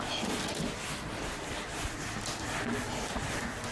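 Whiteboard being wiped clean with a cloth, an uneven rubbing across the board, with a light knock just before three seconds in.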